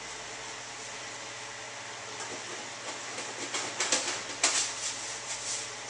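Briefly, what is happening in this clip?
Steady blower noise with a low hum, typical of the penetrant booth's air dryer running.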